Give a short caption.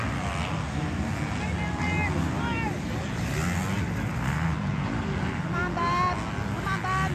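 Many motocross dirt bikes racing on the track together, their engines revving and buzzing over one another.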